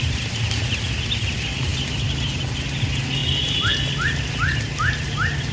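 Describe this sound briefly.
A large flock of ducklings peeping all together, a dense chatter of many overlapping high calls.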